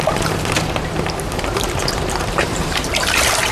岐頭碼頭, Baisha Township - In the dock
In the dock
Zoom H6+Rode NT4
22 October 2014, ~11:00